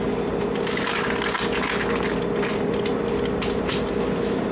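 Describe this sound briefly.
Wax paper crinkling and crackling as no-bake chocolate oatmeal cookies are peeled off it and set on a plate, in a few short clusters of sharp clicks.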